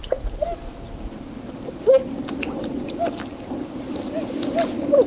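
Swans calling softly: short, slightly bent honks about once a second, the loudest about one and a half seconds in, over a low steady murmur with scattered light clicks.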